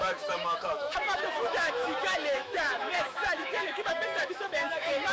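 Speech only: a man talking to the camera, with other voices chattering around him.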